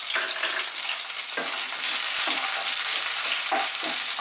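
Chopped onions sizzling in hot mustard oil in a nonstick kadai, with a flat spatula stirring and scraping them in repeated strokes.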